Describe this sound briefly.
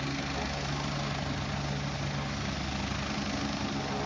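Twin-turbine medical helicopter running with its rotor turning, a steady high turbine whine over a low rotor beat.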